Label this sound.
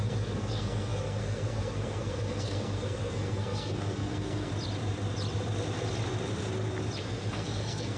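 diesel railcar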